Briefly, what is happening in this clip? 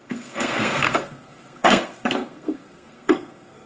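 An egg being knocked against the rim of a bowl to crack its shell: a string of sharp taps.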